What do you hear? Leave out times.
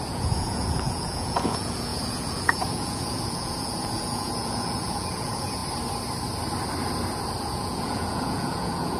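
Insects trilling steadily in a high, continuous chorus.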